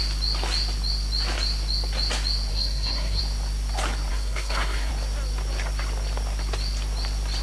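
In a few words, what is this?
footsteps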